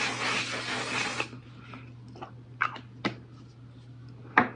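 ONE/SIZE makeup setting spray misted onto the face in one steady hiss that cuts off about one and a half seconds in. Then three sharp clicks, the last near the end the loudest.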